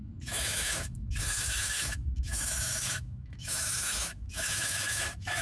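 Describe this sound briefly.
Aerosol contact cleaner sprayed through its straw into a small brushed DC motor from a boat's power trim/tilt pump.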